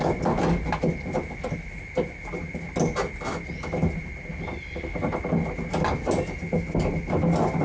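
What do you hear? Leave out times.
Irregular clicks, taps and knocks of hand tools and door-handle parts being handled while the front door handle and its linkage are taken apart.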